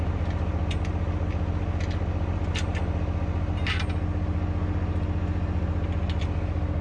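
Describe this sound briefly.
Straight-piped diesel engine of a Kenworth C500 truck idling steadily up close, with an even rapid pulse. A few sharp crunches from footsteps on packed snow are scattered through it.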